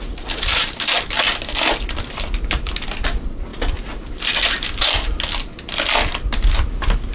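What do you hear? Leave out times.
Trading card packs and cards being handled: irregular crinkling and rustling of pack wrappers with short sharp flicks of cards.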